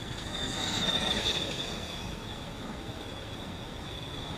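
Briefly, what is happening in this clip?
Electric RC monster truck with a Mamba brushless motor, running across loose dirt at a distance.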